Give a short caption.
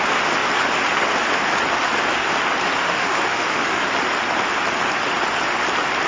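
Large audience applauding: dense, steady clapping with no break.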